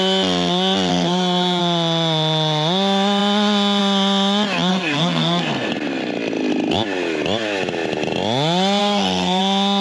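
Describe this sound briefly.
Holzfforma G372XP Pro two-stroke chainsaw bucking a log at full throttle. Its engine pitch drops and holds steady under load through three cuts, and it swings back up each time the chain clears the wood.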